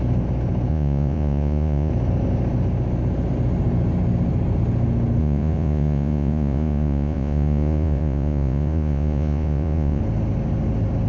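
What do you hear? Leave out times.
Single-engine light aircraft's engine and propeller droning steadily, heard from inside the cockpit at steady power on approach to the runway.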